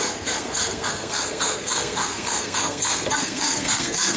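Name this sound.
model locomotive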